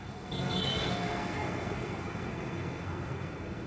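A motor vehicle's engine running close by, swelling about half a second in and then slowly easing off, as if pulling away. There is a brief high-pitched squeal as it swells.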